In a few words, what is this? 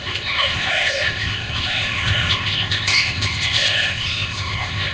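chicken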